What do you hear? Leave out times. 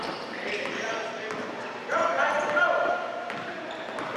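Voices calling out in an echoing gym over a basketball being dribbled on a hardwood floor, the bounces coming as short knocks among the voices.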